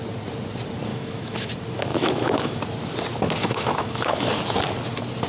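Thin Bible pages being leafed through, a run of irregular soft papery rustles and flicks that starts about two seconds in.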